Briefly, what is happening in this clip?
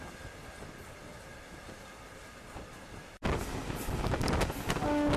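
A moving local passenger train carriage: a steady rumble and clatter of wheels on the track.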